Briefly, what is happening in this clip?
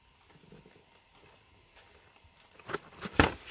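Irregular crunches, crinkles and clicks in short clusters with quiet pauses between, from hard licorice candy being chewed and from the candies and the box's torn foil lining being handled.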